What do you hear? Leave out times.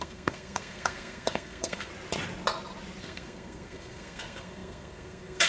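Metal spoon scraping and clinking against a large stainless-steel bowl as a thick chili-flake seasoning paste is stirred.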